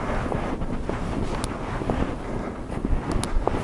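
Boots trudging through deep snow, irregular crunching steps, over a steady low rumble of wind.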